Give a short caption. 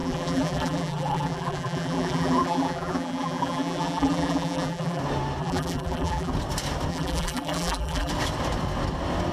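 Race car engine heard from inside the stripped cabin, revving up and down as the car is driven hard through the gears on a dirt track.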